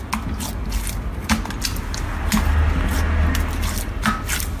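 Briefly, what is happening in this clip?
Hands kneading and squeezing a sticky slime in a glass bowl: irregular wet clicks and pops as the slime, still slightly sticky, pulls off the fingers.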